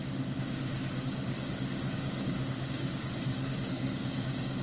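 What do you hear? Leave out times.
Claas Lexion 650 combine harvester running steadily while cutting and threshing wheat: a constant engine and machinery hum, growing slightly louder as it comes closer.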